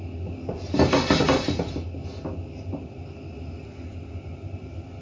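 A lidded stainless steel pan of popcorn kernels heating in oil on a gas hob, before any kernel has popped: a low steady hum with a brief rattling clatter about half a second in and a few faint ticks after it.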